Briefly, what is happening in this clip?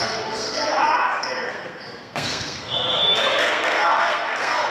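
Volleyball rally in a reverberant gymnasium.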